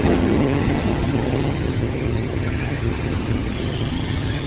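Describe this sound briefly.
Street traffic.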